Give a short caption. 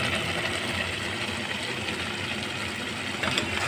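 Chicken-and-spinach curry frying and sizzling in a pot as a ladle stirs it, at the bhunai stage where the oil is coming up to the surface. A steady low hum runs underneath.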